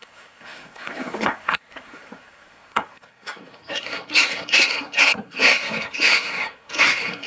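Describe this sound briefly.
Wooden parts and hardware being handled.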